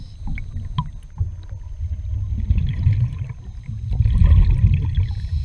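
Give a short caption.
Scuba diver breathing through a regulator, heard underwater.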